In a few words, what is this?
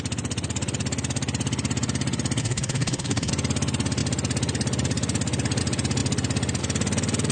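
boat engine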